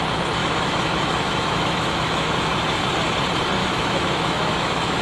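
Heavy truck engine idling steadily: a constant low hum under an even wash of noise.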